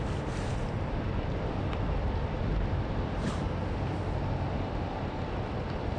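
Steady wind rumble on the microphone over the flowing water of a shallow creek.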